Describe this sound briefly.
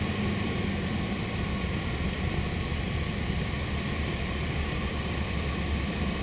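De Havilland Canada DHC-2 Beaver floatplane's radial engine and propeller droning steadily, heard from inside the cockpit.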